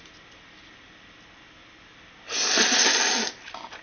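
A single noisy slurp of chili oil noodles being drawn into the mouth, about a second long, starting about two and a half seconds in.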